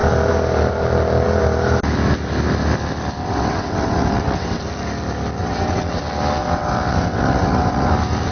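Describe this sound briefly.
Backpack brush cutters' small petrol engines running steadily while cutting grass, their pitch wavering a little.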